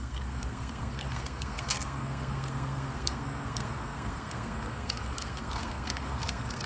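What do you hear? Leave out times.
A steady low machine hum in the background, with many light clicks and taps of a screwdriver and small metal parts as a string trimmer's carburetor is put back together.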